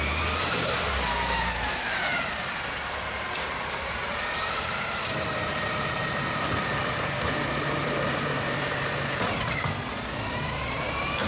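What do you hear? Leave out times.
Mack LEU garbage truck's diesel engine running and revving up and down several times as it drives the hydraulics.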